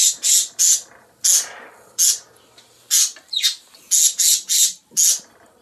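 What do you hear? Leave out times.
Budgerigars calling.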